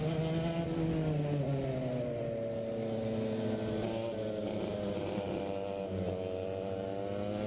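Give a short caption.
Racing kart engine heard from on board, its pitch falling and rising as the kart eases off and accelerates through the lap.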